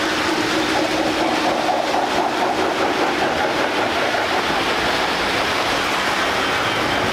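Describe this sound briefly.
Lionel O gauge model trains running on three-rail track: a steady running noise of metal wheels on the rails and electric motors humming, with no pause.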